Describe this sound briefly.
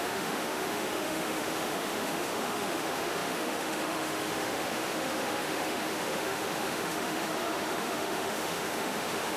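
Automatic peanut frying line and its stainless-steel conveyor running: a steady, even hiss over a faint continuous machine hum, unchanging throughout.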